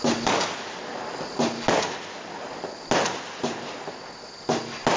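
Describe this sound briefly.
Standard Fireworks Electric Storm, a 12-shot category F2 cake, firing.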